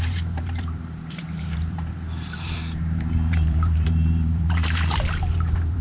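Bass boat's electric trolling motor running with a steady low hum, easing off briefly about a second in, with water lapping at the hull. A short rush of noise comes just after five seconds.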